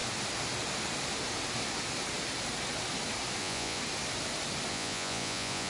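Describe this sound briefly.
Indoor artificial waterfall: a thin curtain of water falling from a high roof through foliage, making a steady, even hiss of splashing water.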